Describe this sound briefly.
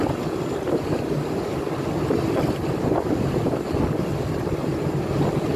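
Wind buffeting the microphone over choppy open water, a steady rush with waves splashing now and then.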